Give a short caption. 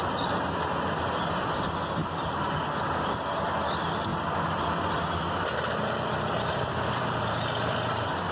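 Steady road and engine noise inside a moving car's cabin, its engine note shifting a few times as it drives.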